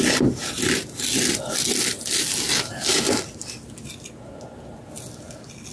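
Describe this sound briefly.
Knife sawing through a partially frozen chicken breast on a cutting board.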